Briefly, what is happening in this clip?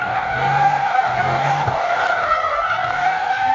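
Car tyres squealing continuously as the car spins donuts, the screech wavering in pitch. Underneath.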